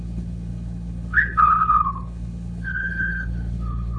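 A person whistling: a short note that rises and then slides down, then a longer held note that slowly falls in pitch, over a steady low hum.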